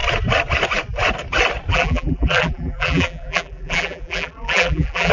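Scale RC rock crawler's tyres scrabbling and grinding over rock in short, irregular rasps, about three a second, over a low rumble.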